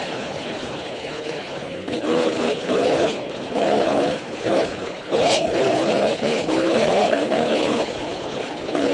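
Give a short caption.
On-board sound of a motocross dirt bike engine under hard riding. It revs up again and again, its pitch climbing with each burst of throttle through the gears, and drops back in quieter stretches where the throttle is rolled off.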